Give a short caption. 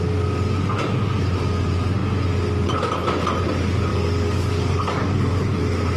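Excavator's diesel engine running steadily, with scattered metallic clinks and knocks from the demolition work.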